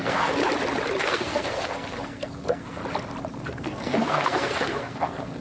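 Water splashing and sloshing, with short irregular splashes over a faint steady low hum.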